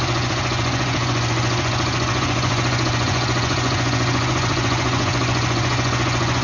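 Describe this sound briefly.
Two-stage, belt-driven industrial air compressor running under power, its 4 hp single-phase electric motor driving the pump head with a steady, even low hum.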